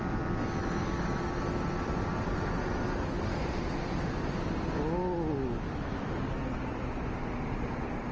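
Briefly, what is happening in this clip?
Sport motorcycle engine running at steady cruising speed, heard from the rider's seat over heavy wind rush.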